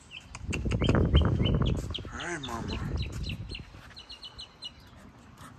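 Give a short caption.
Small birds chirping over and over, short high chirps throughout.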